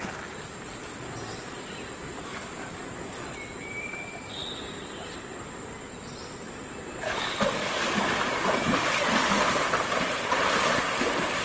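Greater one-horned rhinoceros wading through shallow muddy water, its feet splashing, starting suddenly about halfway through. Before that it is fairly quiet, with a few faint bird chirps and a steady high whine.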